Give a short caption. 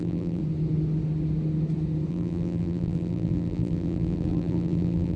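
Jet airliner's engines heard from inside the cabin while taxiing: a steady hum holding a constant tone.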